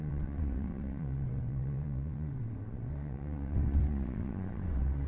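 Hyundai Verna 1.5-litre turbo-petrol engine accelerating through a 0–100 km/h run in Eco mode, over steady road rumble. Its pitch drops about a second in, climbs, then drops again just before four seconds, at the gear changes, where a brief louder thump comes.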